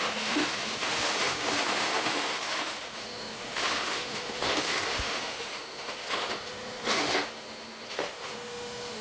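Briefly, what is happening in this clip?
Bissell upright vacuum cleaner running steadily while sucking up plastic bottle caps and fake coins from a carpet: irregular clattering and crunching as the pieces rattle through it and the brittle fake coins break up, over the constant motor hum.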